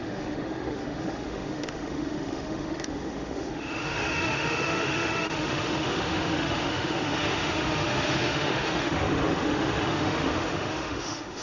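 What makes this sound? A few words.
hacksaw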